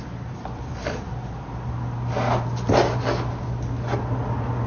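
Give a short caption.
Short soft scratching and rubbing strokes: a marker tracing around a wooden block on a beadboard panel to mark a cut-out, with the block shifted against the panel between strokes.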